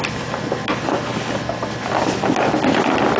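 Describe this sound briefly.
Brown paper bag crinkling and rustling in irregular bursts as a Siberian Husky puppy bites and tugs at it.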